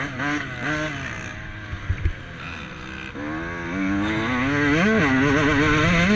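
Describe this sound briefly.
Dirt bike engine revving up and down as the throttle is opened and closed.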